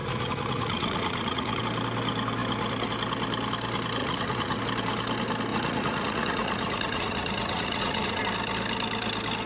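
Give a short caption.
Old crawler bulldozer's diesel engine running steadily.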